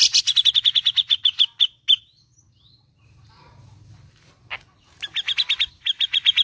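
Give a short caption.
Grey-cheeked bulbul (cucak jenggot) calling: a few short rising chirps over a low fluttering rumble.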